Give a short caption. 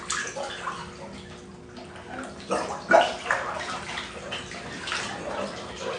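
Bathwater sloshing and splashing as a clothed person shifts and slides down in a full tub.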